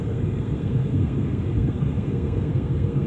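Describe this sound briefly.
Cabin noise of a Boeing 737-800 descending on approach: a steady noise from its CFM56 jet engines and the rushing air, heaviest in the low end.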